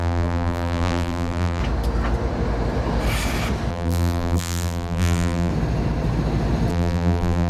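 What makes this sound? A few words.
diesel locomotive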